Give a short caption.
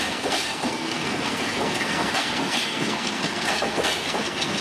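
Passenger coaches of a Bangladesh Railway intercity express rolling past close by, a steady rumble and hiss with the wheels clattering over rail joints.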